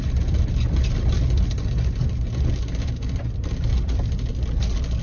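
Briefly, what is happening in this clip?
Toyota Tundra pickup driving slowly over a rough, rocky dirt road, heard from inside the cab: a steady low rumble of engine and tyres with small scattered knocks and rattles as the truck jolts over the rock.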